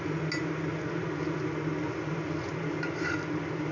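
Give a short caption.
Bay leaf, dried red chillies and nigella (black cumin) seeds sizzling in hot mustard oil in a wok, over a steady low hum.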